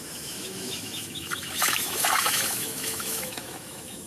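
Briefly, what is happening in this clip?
Shallow rice-paddy water splashing and sloshing as a baby macaque wades through it.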